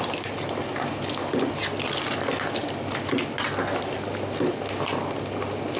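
A spoon stirring chicken pieces in a thick tomato and vegetable stew in a multicooker's inner bowl, with irregular soft clicks and knocks as it turns the pieces and meets the bowl.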